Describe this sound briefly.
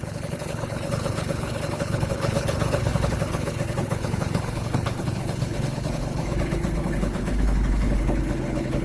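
Longjia LJ50QT-K scooter's freshly rebuilt 1E40QMB 50cc two-stroke engine running, mostly at idle.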